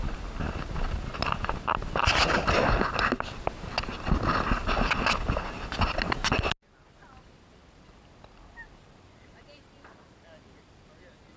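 Wind rumbling on a handheld camera's microphone, with irregular knocks and rustles of the camera being carried, loud for about seven seconds and then cut off abruptly, leaving only a faint background. A person's drawn-out call sounds briefly at the very start.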